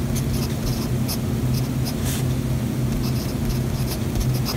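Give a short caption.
Fountain pen nib scratching faintly across paper in many short strokes with brief pauses, handwriting character by character.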